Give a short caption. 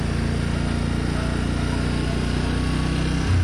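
ATV engine running steadily loud.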